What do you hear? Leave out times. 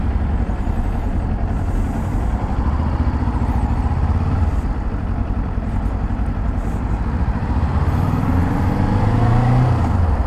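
Kawasaki Z400 parallel-twin engine running under way in city traffic, over a steady rush of road and wind noise.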